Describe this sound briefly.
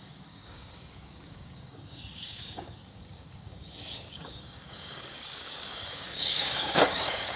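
Radio-controlled LaTrax SST short-course truck with a brushless motor driving on dirt.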